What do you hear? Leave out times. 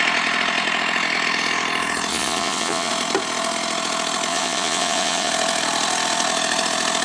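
Stihl chainsaw on a chainsaw mill ripping lengthwise through an ash log, running steadily under load.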